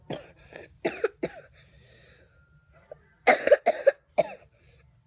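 A girl coughing repeatedly in short, sharp bursts, the loudest run of coughs about three and a half seconds in.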